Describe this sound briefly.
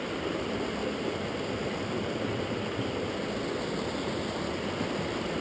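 Mountain headwater stream rushing over boulders and small cascades: a steady, even rush of water.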